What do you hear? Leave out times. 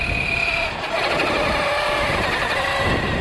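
Radio-controlled car's motor whining, rising and falling in pitch again and again as the throttle changes. Under it is a rough rumble of the tyres rolling over broken-tile mosaic paving.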